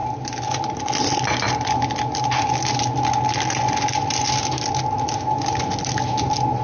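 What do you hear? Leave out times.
Clear plastic wrapper of processed cheese slices crinkling and crackling as slices are peeled out of it.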